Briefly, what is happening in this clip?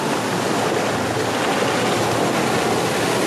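Ocean surf breaking on a beach.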